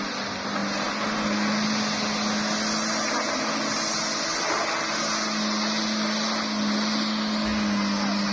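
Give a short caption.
Suzuki Carry mini truck's engine working hard as it climbs a muddy slope, its revs rising and falling again and again.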